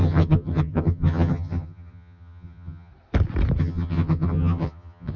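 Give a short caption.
Phone handling noise: the microphone is rubbed and knocked as the phone is carried, in two runs of dense scraping knocks.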